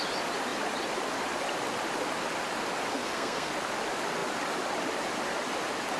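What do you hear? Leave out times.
Steady rush of a shallow river flowing over rocks, with birds giving short, rapid high chirping calls again and again.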